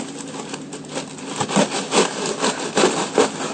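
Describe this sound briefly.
Cardboard shipping box being handled and opened by hand: an irregular string of knocks, scrapes and crinkles as fingers work at the top flaps.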